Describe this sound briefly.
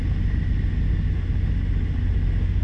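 Rotax 503 two-cylinder two-stroke engine turning a Kool two-blade propeller, running steadily.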